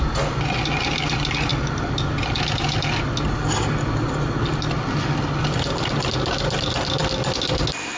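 Wire balloon whisk clicking rapidly against a glass mixing bowl in bursts as sugar, melted butter, flour and eggs are beaten together. The clicking stops suddenly about seven and a half seconds in.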